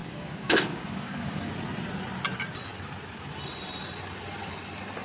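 Steady street traffic noise, with one sharp click about half a second in and a couple of faint ticks a little later.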